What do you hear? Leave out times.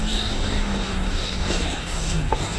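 Small birds chirping repeatedly, short high calls that sweep downward, over a low steady hum that slowly drops in pitch.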